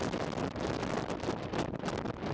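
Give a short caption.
Wind buffeting a microphone held out of the window of a moving train, over the steady running noise of the train.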